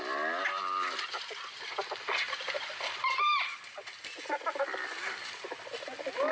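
Spotted hyenas calling: a quick run of falling cries near the start, then short high squeals and yelps that rise and fall in pitch, several overlapping near the end.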